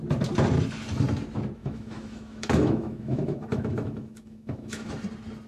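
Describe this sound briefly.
Handling a microwave oven: knocks, clicks and scrapes of its metal casing as it is turned around on a wooden cabinet top.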